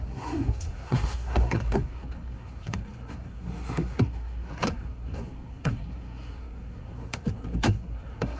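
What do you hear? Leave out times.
Plastic interior trim of a 2014 Dodge Grand Caravan being handled: repeated clicks and knocks from panel handles, latches and a twist knob on a cargo-area trim panel. A low steady rumble runs underneath.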